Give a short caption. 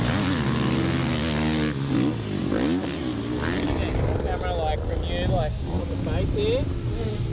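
Motocross dirt bike engines being ridden hard, the pitch climbing and dropping again and again with throttle and gear changes.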